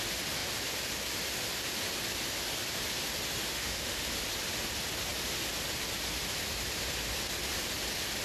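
Steady, even rush of flowing water with no distinct events.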